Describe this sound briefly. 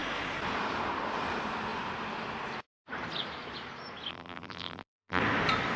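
Steady rush of road traffic noise in three short pieces, each ending abruptly in a brief silence.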